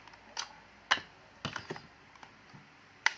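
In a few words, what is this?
cordless drill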